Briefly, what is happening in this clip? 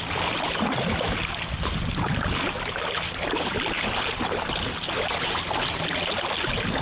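Shallow sea water splashing and sloshing close by, a dense, irregular run of small splashes.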